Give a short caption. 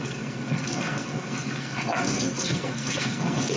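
A boxer and a young Alaskan Malamute play-fighting: irregular scuffles and brief dog noises.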